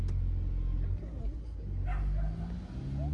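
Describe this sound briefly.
Car engine and road rumble heard from inside the cabin, starting suddenly and staying loud.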